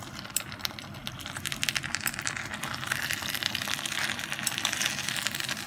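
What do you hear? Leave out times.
Yakisoba noodles in thick ankake sauce sizzling and crackling in an open, hot cast hot-sandwich maker.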